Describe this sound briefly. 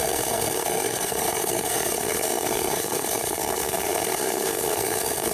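MIG spool-gun arc welding 10-gauge aluminum with 0.035-inch 4043 wire under 100% argon.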